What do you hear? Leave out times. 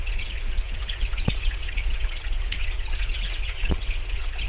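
Steady, fine crackling patter of wet snow and meltwater dripping, with a handful of sharp isolated clicks scattered through.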